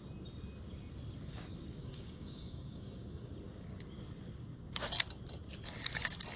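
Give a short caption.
Outdoor lakeshore ambience: a steady low rumble with a few faint bird chirps.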